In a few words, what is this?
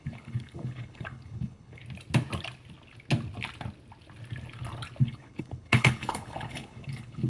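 water tap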